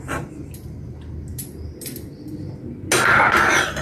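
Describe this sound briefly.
Stainless-steel kitchenware clinking and knocking as a thin cloth is spread over a steel mesh strainer: a few light clinks.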